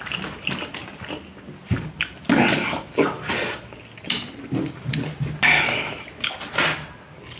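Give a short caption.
Close-up eating sounds of spicy instant ramen noodles: wet slurps of noodles being sucked in, with chewing and lip smacks, in irregular bursts.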